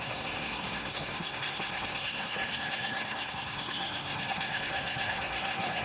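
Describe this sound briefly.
Motor-driven wood lathe running while a hand chisel cuts into a spinning log, a loud steady hiss of wood being shaved over the hum of the motor.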